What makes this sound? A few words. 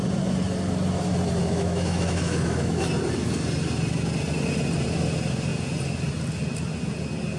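engine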